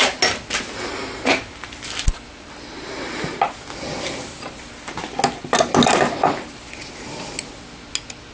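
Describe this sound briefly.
Lenox hacksaw cutting a copper tube clamped in a bench vise.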